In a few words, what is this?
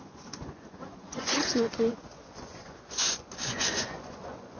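speech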